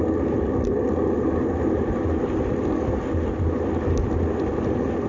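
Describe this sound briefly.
Steady riding noise of a road bicycle rolling along asphalt, tyre and road rumble mixed with wind, picked up by a camera fixed to the handlebars.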